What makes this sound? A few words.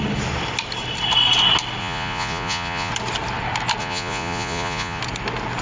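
screwdriver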